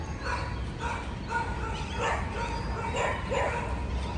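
A dog giving a series of short, high-pitched calls.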